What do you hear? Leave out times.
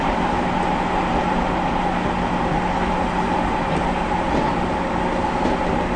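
JR Kyushu 811 series electric train running at a steady speed, heard from inside the car: a constant high-pitched whine of the kind called the "jet sound" (ジェット音), here very harsh, over steady rumble and rolling noise from the wheels on the rails.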